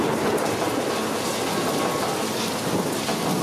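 Heavy rain pouring steadily, with a rumble of thunder that is strongest at the start and fades over the next few seconds.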